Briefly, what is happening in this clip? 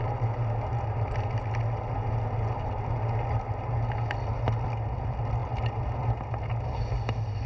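Bicycle riding over asphalt, picked up by a handlebar-mounted action camera: a steady, loud rumble of tyre and road vibration and wind on the microphone, with small clicks and rattles scattered through it.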